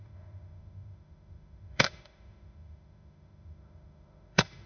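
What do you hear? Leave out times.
Two suppressed shots from a Remington 597 .22 LR rifle fitted with a TBA Peacemaker rimfire suppressor, firing subsonic rounds.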